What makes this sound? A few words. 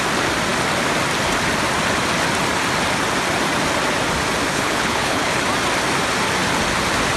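stream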